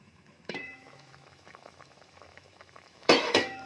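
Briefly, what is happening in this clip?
An aluminium pot lid clinks against the pot.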